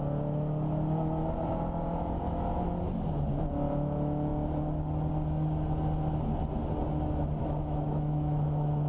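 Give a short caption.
Triumph Dolomite Sprint race car's slant-four engine, heard from inside the cabin, driven hard around a circuit.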